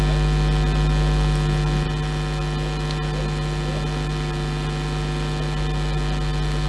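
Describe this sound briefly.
Steady electrical mains hum with a buzzy row of overtones on the broadcast audio.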